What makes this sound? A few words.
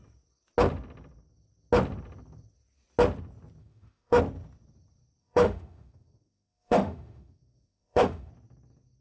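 hand tool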